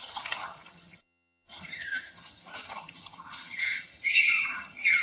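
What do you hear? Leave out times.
Macaques screaming in a scuffle: a rapid run of shrill, high-pitched distress screams, many sliding down in pitch.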